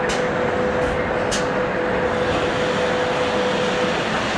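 Utien sealing-bar welding machine working through a weld, the bar pressed down onto the sheet: a steady whine over a constant rushing machine noise, the whine stopping about four seconds in, with two light clicks in the first second and a half.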